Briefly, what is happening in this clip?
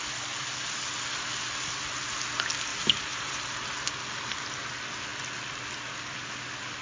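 Jalebi batter deep-frying in hot oil over high heat in a cast-iron skillet.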